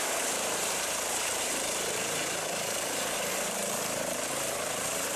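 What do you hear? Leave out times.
ADAC Eurocopter EC135 rescue helicopter descending and setting down to land: steady, loud rotor and turbine noise.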